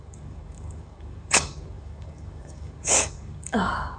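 A woman sneezing twice, short and sharp, about a second and a half apart, set off by black pepper she sniffed. A brief vocal sound follows near the end.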